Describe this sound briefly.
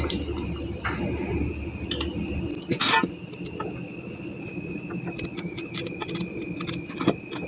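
Steady high chirring of crickets throughout, with faint small ticks and scrapes of a knife cutting bitter gourd over a steel plate.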